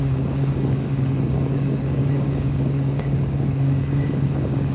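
FPV quadcopter's motors and propellers running steadily close to the microphone: an even low buzz over a rush of prop wash.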